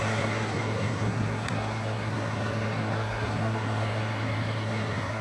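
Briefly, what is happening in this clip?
Farm tractor engine running steadily as it pulls the laser plane, a constant low drone over an even rushing noise.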